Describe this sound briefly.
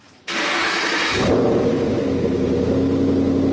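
Harley-Davidson Breakout's Milwaukee-Eight V-twin being started after weeks of sitting.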